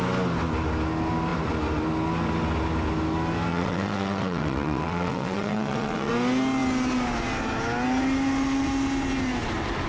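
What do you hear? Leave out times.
Snowmobile engine running under way on a trail, its pitch rising and falling again and again as the throttle is worked.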